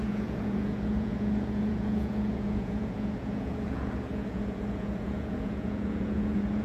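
Steady mechanical hum: a constant low tone over an even hiss, with no change in level.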